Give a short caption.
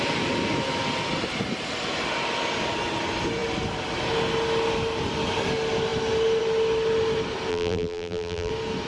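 Rolls-Royce Trent 7000 turbofans of an Airbus A330neo running at taxi power: a steady roar with held whining tones.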